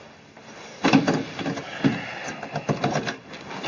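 A key working in a door lock, with a sharp click about a second in as the bedroom door is unlocked and opened. A run of smaller clicks and rustling follows.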